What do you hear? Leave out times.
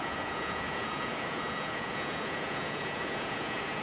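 Boeing 787-9 jet engines.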